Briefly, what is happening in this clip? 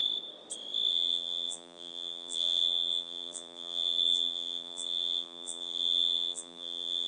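Cricket chirping.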